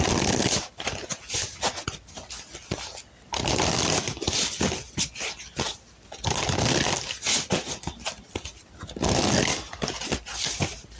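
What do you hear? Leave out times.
Oracle card deck being shuffled by hand.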